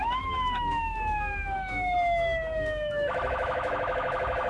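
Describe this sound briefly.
Police patrol car siren: a quick rise.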